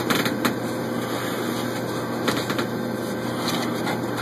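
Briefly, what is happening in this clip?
Handling noise: a cloth sample rustling against a plastic pattern plate.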